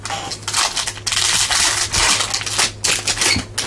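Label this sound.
card pack wrapper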